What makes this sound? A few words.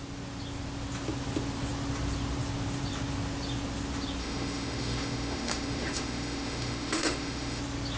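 camera parts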